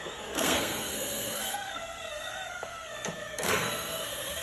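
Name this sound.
tool clunks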